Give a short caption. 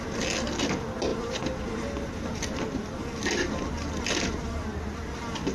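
A fly buzzing faintly and steadily, with a few soft rustles and light taps scattered through.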